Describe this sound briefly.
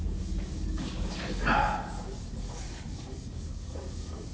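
Whiteboard eraser wiped back and forth across the board in quick, faint, repeated strokes.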